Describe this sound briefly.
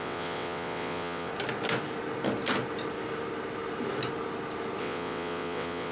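Several short clicks and knocks of wooden chopsticks, a kitchen knife and blocks of fried tofu being moved about and set down on a plastic cutting board.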